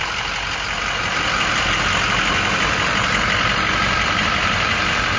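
A 2005 Ford F-350's 6.0-litre Power Stroke turbo-diesel V8 idling steadily, heard from beside the truck.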